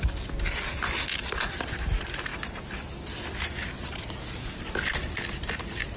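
Small metal hand trowel scraping and stirring through potting soil in a plastic pot, spreading granular fertilizer into it: soft gritty scrapes with a few light clicks.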